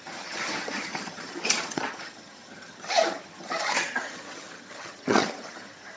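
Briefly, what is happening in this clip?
Bag zippers being pulled in several short separate strokes, with rustling of fabric bags being handled.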